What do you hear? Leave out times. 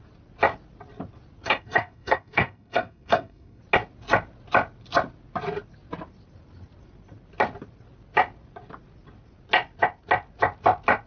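Cleaver chopping okra into thin discs on a wooden cutting board.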